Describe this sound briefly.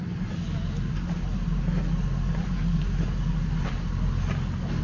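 Steady low rumble of a diesel engine running at a distance, from a backhoe loader working on the dug-up road.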